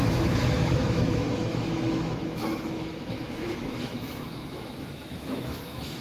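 WDG4G diesel-electric freight locomotive passing close by, its engine drone fading over the first few seconds. Then the rumble and wheel clatter of a container freight train's wagons rolling past.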